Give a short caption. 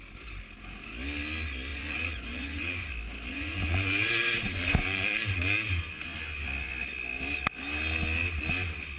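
KTM 300 two-stroke dirt bike engine heard from on board, revs rising and falling as the rider throttles on and off along a rough trail.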